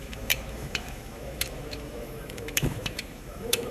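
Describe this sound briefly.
Torque wrench clicking.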